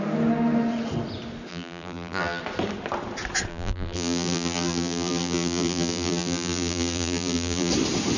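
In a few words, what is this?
hose spray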